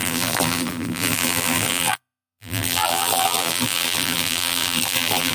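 Paper food wrappers and a plastic bag crinkling and rustling as they are handled, with a steady low hum underneath. The sound cuts out completely for about half a second midway.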